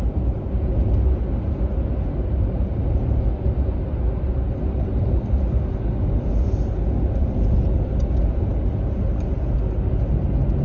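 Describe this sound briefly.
Steady low rumble of road and engine noise inside a moving car.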